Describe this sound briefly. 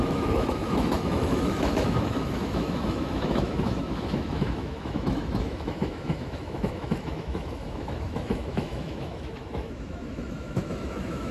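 A ten-car Hankyu Kobe Line electric train, an 8200-series set coupled to a 7000-series set, pulling out along the platform and gathering speed. The wheels clack over the rail joints, and the motors whine, rising in pitch as it accelerates.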